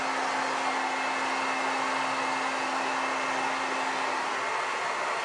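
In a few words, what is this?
hair dryer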